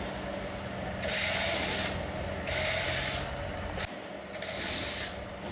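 Repeated rubbing strokes of a plastering tool worked over a cement-plastered wall, four in all, each lasting under a second.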